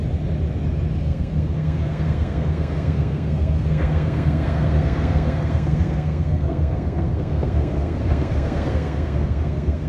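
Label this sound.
ocean waves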